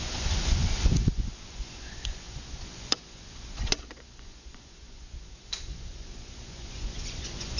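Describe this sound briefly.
Wind rumbling on the microphone, with a few single sharp clicks and knocks.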